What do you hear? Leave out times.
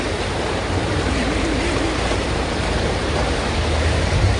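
River water rushing over shallow riffles and small rapids, a steady even wash, with a low rumble of wind on the microphone underneath.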